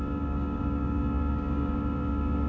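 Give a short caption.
Airbus A320 jet engines heard from inside the passenger cabin during the climb after take-off: a steady drone with several unwavering tones over a low rumble.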